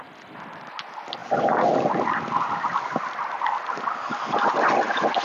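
Wind buffeting the microphone, starting about one and a half seconds in after near silence, with scattered scuffs of sneakers on the rubber runway as the thrower steps through a crossover.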